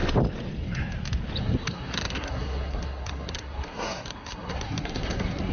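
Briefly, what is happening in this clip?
Cannondale Scalpel mountain bike ridden down a dirt trail: tyres on the ground and constant rapid clicking and rattling from the bike over bumps.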